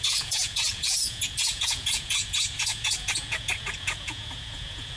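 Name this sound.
monkey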